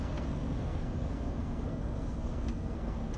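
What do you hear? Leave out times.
Cab noise of a Renault Trucks T-range semi-truck cruising on a motorway: a steady low diesel engine drone mixed with tyre and road noise.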